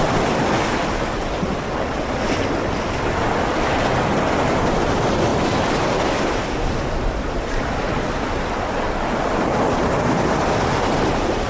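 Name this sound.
ocean waves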